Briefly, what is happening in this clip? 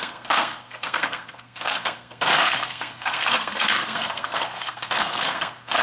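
A shipping mailer and packing material crinkling and rustling as a sweater is packed in by hand.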